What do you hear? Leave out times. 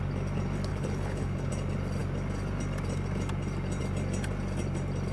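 2007 Kawasaki Ultra 250X jet ski's supercharged four-cylinder engine idling steadily, without revving, while antifreeze is fed through its cooling system for winterizing.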